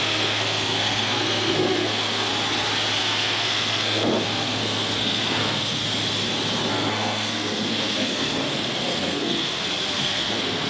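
Steady, loud hiss with a low hum underneath that fades out about seven and a half seconds in.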